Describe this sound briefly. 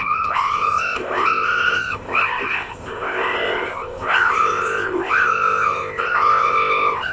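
Litter of one-day-old Finnish Lapphund puppies squeaking and whining, several high, wavering cries overlapping almost without a break.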